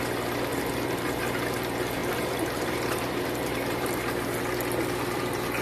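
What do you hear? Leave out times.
Steady, faint trickle of running water in a home aquarium, with a low steady hum underneath.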